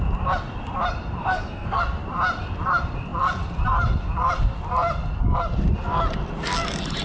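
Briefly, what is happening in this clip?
Wind rumbling on the microphone.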